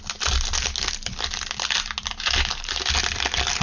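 Foil wrapper of a 2020 Panini Select football card pack crinkling and tearing as it is ripped open by hand, a dense, uneven run of crackles.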